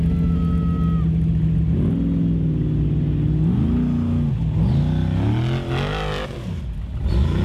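A Formula Offroad buggy's engine holds steady revs for about two seconds, then revs hard up and down several times as it climbs a steep sand hill.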